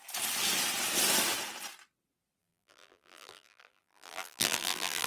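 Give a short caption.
Loose LEGO bricks poured from boxes into a clear plastic storage tub, clattering against the plastic and each other.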